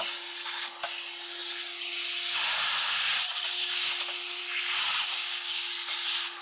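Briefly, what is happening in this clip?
Vacuum cleaner running as its hose nozzle sucks lint out of a clothes dryer's lint-screen housing and door opening. The motor's steady hum carries under a rush of air that rises and falls as the nozzle is moved.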